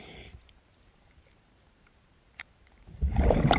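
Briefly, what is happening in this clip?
Scuba diver breathing through a regulator underwater.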